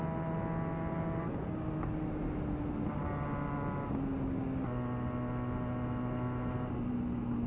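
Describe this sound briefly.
Benelli TNT 300's parallel-twin engine running hard at high speed, heard from the rider's seat with wind noise.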